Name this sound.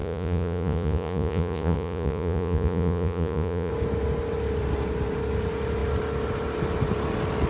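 outboard motor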